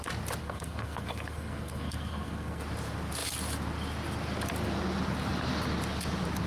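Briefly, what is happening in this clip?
Light clicks and clinks from hands fitting the side cover and chain back onto a Stihl MS 290 chainsaw's bar.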